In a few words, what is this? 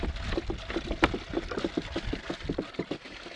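pouring water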